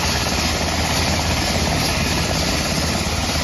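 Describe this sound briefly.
Black Hawk military helicopter running on the ground, its rotor and turbine making a steady, even noise with a low hum underneath.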